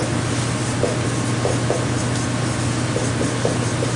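Dry-erase marker squeaking and scratching across a whiteboard as a word is written in short strokes, over a steady low hum.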